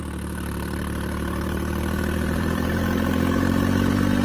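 John Deere 5210 tractor's diesel engine pulling hard under load in a tractor tug-of-war, pouring black smoke; its revs climb slowly and it gets steadily louder.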